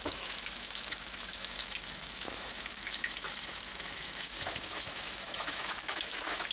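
Apple fritters frying in a pan of hot oil: a faint, steady sizzle with occasional small crackles.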